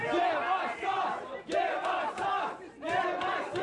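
A large crowd of young men shouting together in unison, three loud shouted phrases in a row with short breaks between them.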